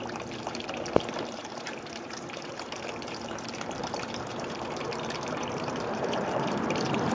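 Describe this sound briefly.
Swimming pool water running and trickling, with a steady low hum underneath from the pool's circulation.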